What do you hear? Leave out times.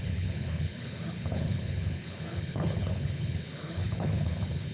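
Audi RS4 B9's 2.9-litre twin-turbo V6, fitted with TTE720 hybrid turbochargers, pulling at full throttle on a chassis dyno.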